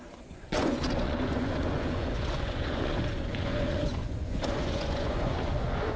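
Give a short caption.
Mountain bike ridden fast down a dirt trail: wind rushing over the camera microphone and tyres rolling on hardpacked dirt.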